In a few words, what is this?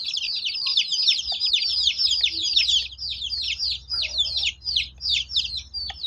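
chick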